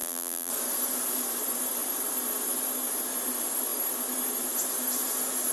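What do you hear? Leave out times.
Several small electric RC helicopters flying together: a steady whir of rotors and motors with a constant low hum and high whines that waver in pitch as the craft manoeuvre, with a few faint ticks.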